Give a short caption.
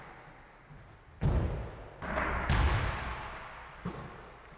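Basketballs striking the hoop and bouncing on a wooden gym floor.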